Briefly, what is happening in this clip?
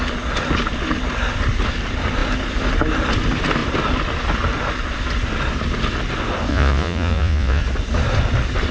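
Trek Slash 7 mountain bike riding fast down rough singletrack: a steady rush of wind on the GoPro microphone under the rumble of tyres on dirt and rock, with frequent knocks and rattles from the bike.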